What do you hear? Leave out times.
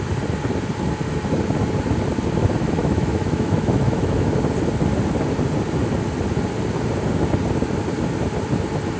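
Steady, unbroken machine-like rumble with a faint steady hum, even in level throughout.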